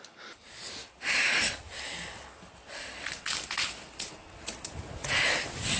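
Footsteps crunching through snow and dry brush, in uneven swells, with a few sharp twig snaps near the middle.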